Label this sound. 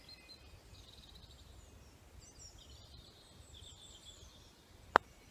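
golf putt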